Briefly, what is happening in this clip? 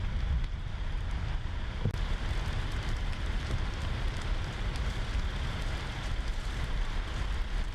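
Wildfire burning through forest timber and undergrowth: steady crackling with scattered pops over a low rumble.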